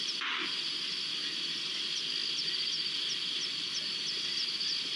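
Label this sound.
frog chorus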